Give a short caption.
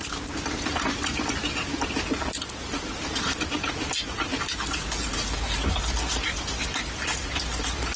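A person biting and chewing soft, oily pan-fried pumpkin cake up close, with many quick wet mouth clicks and smacks.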